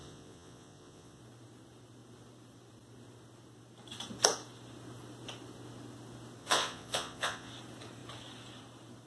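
A kitten playing on a hardwood floor: a few sharp clicks and taps, a small cluster about halfway through and three quick ones about two-thirds through, over a low steady room hum.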